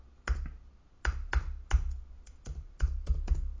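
Typing on a computer keyboard: a run of separate key clicks at an uneven pace as a word is typed out letter by letter.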